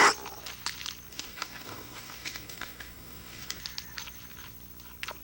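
Paca gnawing and chewing a fig: a run of sharp, crunching bites and clicks. One loud, short noise comes right near the start, louder than everything else.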